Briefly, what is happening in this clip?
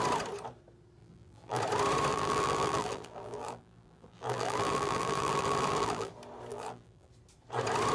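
Electric sewing machine stitching a strap in six runs with short pauses between.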